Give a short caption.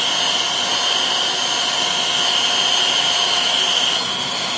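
Handheld hair dryer blowing on a kitten's fur.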